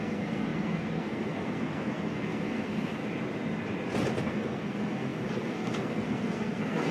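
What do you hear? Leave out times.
A steady low mechanical rumble and hum.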